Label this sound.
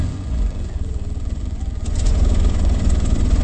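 UTV engine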